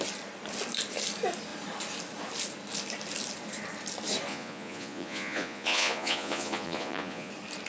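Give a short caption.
Close-up wet eating sounds: rice and chicken curry squished together by hand on a steel plate, with chewing and mouth smacks coming as irregular sharp clicks.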